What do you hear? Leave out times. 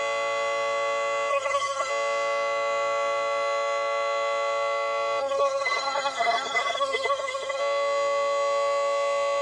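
Federal Signal 2T22 dual-tone outdoor warning siren sounding a steady chord held at constant pitch and level, as a routine test signal.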